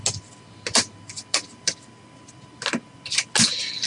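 A stack of football trading cards being thumbed through by hand, one card at a time. Each card snaps off the pile with a sharp click, about seven or eight in all at uneven intervals, the loudest near the end.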